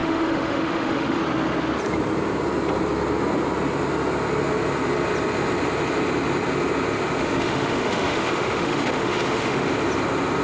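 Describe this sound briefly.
Hydraulic excavator engines running steadily during trench digging.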